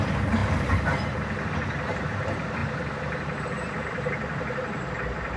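Lonking CDM6225 crawler excavator's diesel engine running steadily as the machine travels away, slowly growing fainter. It is working again after its CAN bus communication error was repaired.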